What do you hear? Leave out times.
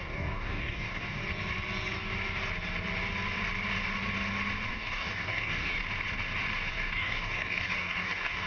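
Volkswagen Golf Mk1 1.8-litre four-cylinder racing engine held at steady revs on the line.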